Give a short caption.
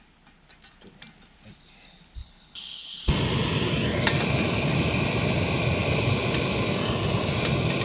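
Small gas canister camping stove being lit.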